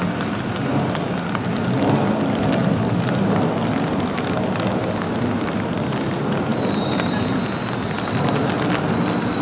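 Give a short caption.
City street ambience in steady rain: a constant hiss and patter of rain, with indistinct voices of passers-by talking.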